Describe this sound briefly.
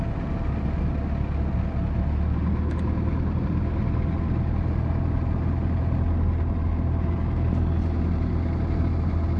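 Engine and propeller of a single-engine light plane running steadily, heard from inside the cockpit: a constant low hum with steady higher tones over it.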